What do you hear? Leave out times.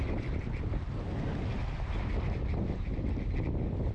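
Wind buffeting the microphone in a steady low rumble, over sea waves washing against rocks.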